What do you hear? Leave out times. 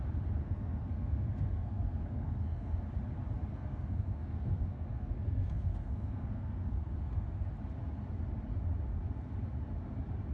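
Lamborghini Huracán's V10 engine and tyre noise heard from inside the cabin while cruising: a steady low rumble with no hard revving.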